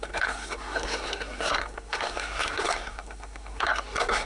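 Hands handling a cardboard phone box and its insert: a series of short, irregular clicks and light crackles, about half a dozen of them.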